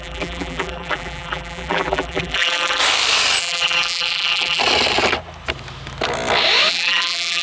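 Corded electric drill backing deck screws partway out of a wooden frame joint. It runs twice for two to three seconds each: the motor whine falls in pitch during the first run and rises during the second, with a few knocks and clicks of handling before it starts.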